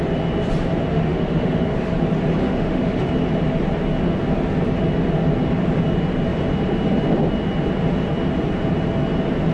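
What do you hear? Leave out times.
Running noise inside a JR Central 373 series electric train's motor car, KuMoHa 373-1, under way between stations: a steady rumble of wheels on rail with a thin high tone held above it.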